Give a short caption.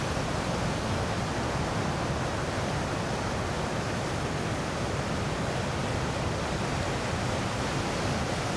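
Rough ocean surf breaking, a constant, even rush of white water with no single wave standing out.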